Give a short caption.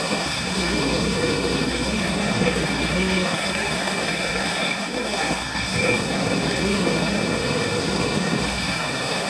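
Roadworks machinery engine running steadily, a constant mechanical drone with a low hum that drops out briefly a few times.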